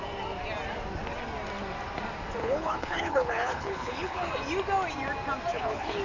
Soundscapes > Urban
NYC Marathon / 11.2.2025 12:18pm
Crowds cheering during the NYC marathon. Also: helicopters, muffled talking, playground sound, pigeons. Recorded by the participants of a puppet filmmaking workshop by The Stringpullers Puppet Co and the Green Feather Foundation for a film project.
cheering, crowd